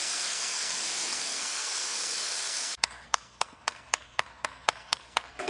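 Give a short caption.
Six aluminium pressure cookers on gas burners whistling together: a loud, steady hiss of steam venting past their whistle weights.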